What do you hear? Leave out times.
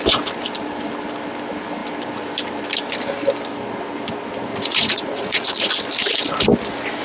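Plastic packaging crinkling and rustling as a wrapped item is handled, in repeated short bursts.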